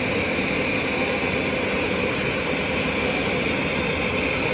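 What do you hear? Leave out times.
Glassworker's bench torch burning steadily: the oxygen-fed gas flame used for melting glass rods gives a continuous, even hiss.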